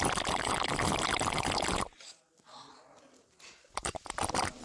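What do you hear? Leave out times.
A fizzy lemon soda being slurped through a straw from a lidded glass jar, close to the microphone: several long noisy stretches of sucking and gurgling, separated by short pauses.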